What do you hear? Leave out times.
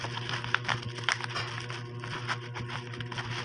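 Thin black plastic bag crinkling and crackling as it is handled and pulled off a small boxed perfume, in a dense run of irregular crackles.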